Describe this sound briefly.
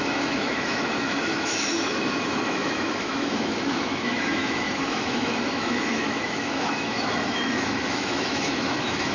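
Double-stack container train cars rolling past steadily, steel wheels on rail, with steady ringing tones over the rumble.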